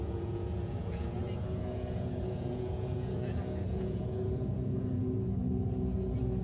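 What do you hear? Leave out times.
Stunt bike engines revving hard.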